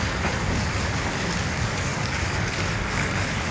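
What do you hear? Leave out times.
Steady rain falling, a dense even patter of drops with a low rumble underneath.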